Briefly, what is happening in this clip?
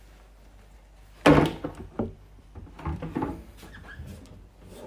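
A galley drawer being pulled open and pushed shut, the tools and utensils inside clattering.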